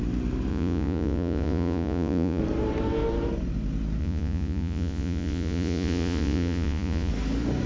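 Sport motorcycle engine heard close up from a camera mounted on the bike, pulling away at low speed. Its pitch rises for about three seconds and drops back, then climbs again in the last couple of seconds.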